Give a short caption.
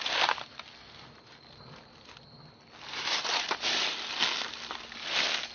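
Footsteps crunching through deep, dry fallen leaves, coming in bursts of several steps with quieter pauses between.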